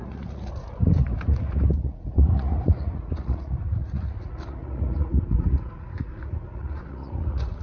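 Footsteps on a gravel lot, irregular crunches and knocks over a low rumble of handling noise on a handheld phone's microphone.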